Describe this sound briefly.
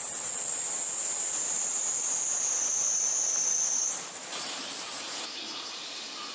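Cicadas singing in summer trees.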